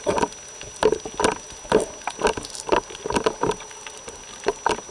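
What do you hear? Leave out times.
Underwater sound picked up by a submerged camera.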